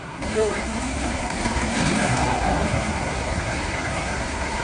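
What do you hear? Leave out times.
Diesel engine of a tracked logging skidder running as it winches a load of logs off a timber truck.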